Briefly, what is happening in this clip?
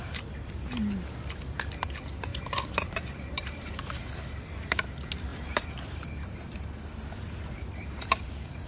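Metal spoons clicking and scraping against plates while people eat rice, heard as scattered sharp clicks, with quiet chewing.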